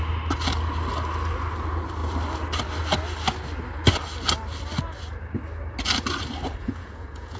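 Scattered sharp knocks and clicks, about eight of them, the loudest about three and a half seconds in, over a low steady hum that slowly fades.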